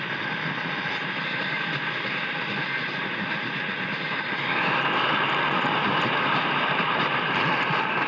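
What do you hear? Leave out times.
Steady hiss and static from a car radio on the AM band, with no programme audio.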